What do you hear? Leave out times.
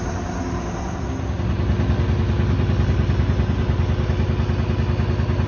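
Richpeace automatic perforation and sewing machine running at speed, its needle head punching in a rapid, even rhythm.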